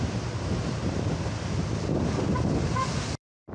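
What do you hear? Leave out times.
Rough sea surf with wind buffeting the microphone.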